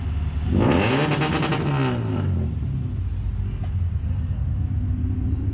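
Car engine revved once about half a second in, its pitch climbing and falling back over about two seconds with a crackle, then settling to a low idle rumble.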